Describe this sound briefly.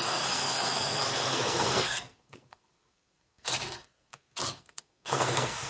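DeWalt 12V Xtreme brushless drill/driver in low gear (speed 1), driving a spade bit through a pine board with a steady high motor whine under load.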